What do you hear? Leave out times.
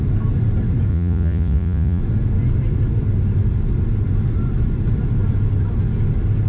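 Steady low cabin roar of a jet airliner in flight, the drone of engines and airflow heard from inside the cabin.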